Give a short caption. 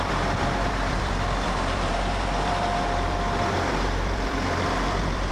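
Class 175 diesel multiple unit passing close by.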